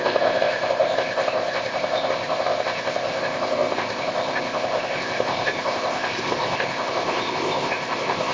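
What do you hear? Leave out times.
HX 508 automatic computer wire stripping machine running, feeding, cutting and stripping insulated wire with a steady mechanical whir.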